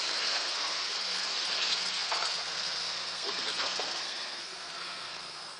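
Nissan Pathfinder's engine running under load as the SUV churns slowly through deep mud, growing fainter toward the end as it moves off.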